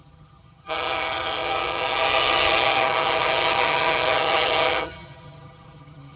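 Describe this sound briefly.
Air horn of an approaching SD40 diesel-electric freight locomotive at a level crossing, sounding a chord of several tones.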